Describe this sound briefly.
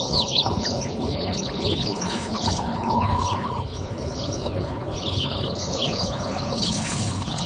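Small birds chirping rapidly and repeatedly in clusters of quick, high, falling chirps, over a steady low background rumble.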